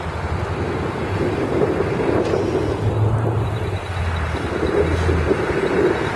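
City transit bus driving past with its engine running steadily over road noise, with wind buffeting the microphone.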